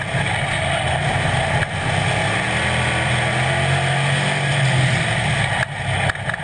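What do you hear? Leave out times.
Street stock race car's engine heard from inside the car, running hard at racing speed and rising and falling in pitch, with a few brief dips in level.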